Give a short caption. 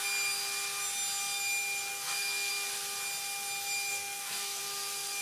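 Solid carbide T-slot cutter spinning at 24,000 rpm in a CNC machining centre, taking a light finishing pass through A7075 aluminium. It makes a steady high whine over the hiss of cutting, swelling slightly in loudness a couple of times.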